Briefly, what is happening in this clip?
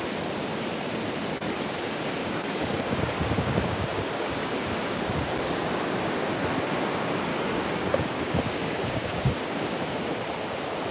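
Ocean surf breaking on a beach, a steady wash of noise, with wind buffeting the microphone in low gusts.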